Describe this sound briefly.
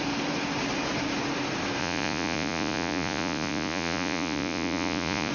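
Loud, steady machinery din of a dual-fuel diesel-electric LNG carrier's engine room.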